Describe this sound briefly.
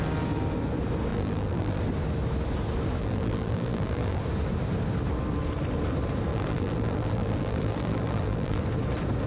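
Vehicle engine running while driving, its pitch shifting now and then, over loud steady road and wind noise.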